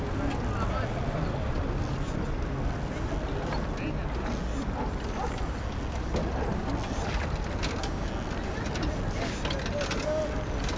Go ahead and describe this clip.
Soundscapes > Urban
River Pier
the sound of a moving pier caused by the passage of a small boat. Recorded with a Zoom H1essential.
field-recording, wood, waves, pier, trickle, splash, relaxing, nature, ambient